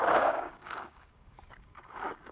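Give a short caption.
Electric 4x4 RC truck running on asphalt: two loud passes of tyre and drivetrain noise.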